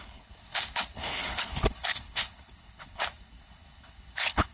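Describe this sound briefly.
Plastic twisty puzzles being turned quickly by hand during speedsolving: a fast, irregular run of sharp plastic clicks and clacks.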